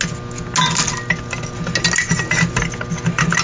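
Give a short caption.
Metal parts of a Holley 1904 one-barrel carburetor clicking and clinking as they are handled and taken apart by hand.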